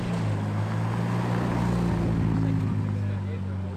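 Ferrari's engine running at low, steady revs as the car rolls slowly forward, a steady low drone, with people talking behind it.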